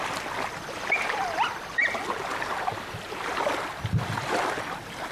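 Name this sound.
dog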